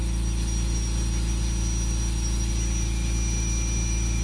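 Pen-style rotary carving tool with a football-shaped burr running steadily, a low hum with a thin high whine, as it lightly sweeps across carved wooden fish scales.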